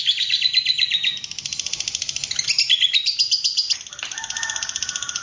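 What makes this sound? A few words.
lovebird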